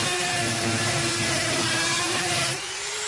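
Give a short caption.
Small handheld rotary tool fitted with a sandpaper flap wheel, sanding the recesses of a wood carving.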